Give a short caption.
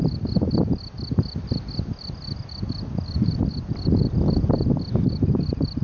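Wind buffeting the microphone in uneven gusts, over the steady, rapid, high-pitched chirping of insects.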